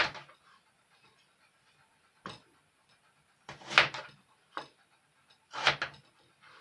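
Crinkle-cut knife chopping slices off a peeled raw potato onto a plastic cutting board: about five separate knocks of the blade on the board, a second or two apart.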